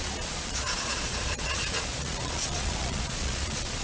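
Marker pen writing on paper: faint scratchy pen strokes, with one short, sharper stroke about two and a half seconds in.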